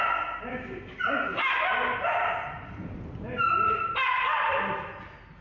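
Small dog barking repeatedly in short, high-pitched barks and yips during an agility run.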